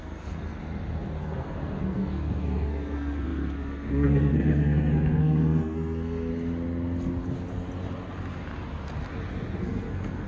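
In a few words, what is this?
car engine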